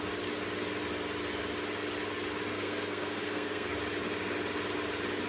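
Steady mechanical hum with a constant hiss behind it, unchanging throughout, with a few faint high chirps now and then.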